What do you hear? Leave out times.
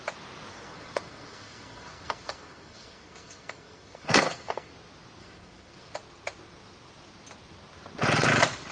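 Modified Jonsered 111S two-stroke chainsaw being started: scattered clicks and two short loud bursts.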